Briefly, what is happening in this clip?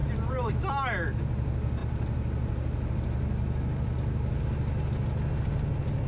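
Steady low drone of a heavy truck's engine and road noise, heard inside the cab while driving at speed.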